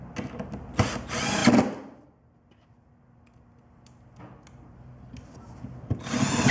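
Cordless 20V drill-driver driving inch-and-a-quarter wood screws into a plywood panel through pre-piloted holes. The motor runs in two short bursts, about half a second in and again near the end, with a few small clicks between them.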